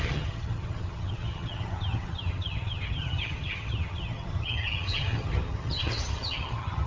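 Birds chirping faintly in the background: a quick run of short descending chirps, about three a second, then scattered single chirps.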